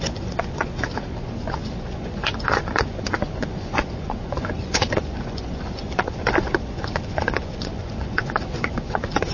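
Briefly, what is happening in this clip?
Wooden jigsaw puzzle pieces being picked up, shuffled and set down on a cork board: scattered faint clicks and taps, sometimes several close together, over quiet room tone.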